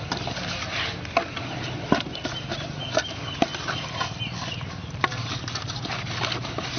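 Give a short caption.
Hands rubbing sauce into a whole fish in an aluminium bowl: wet squishing and slapping, with many small clicks and knocks of hands and fish against the metal bowl.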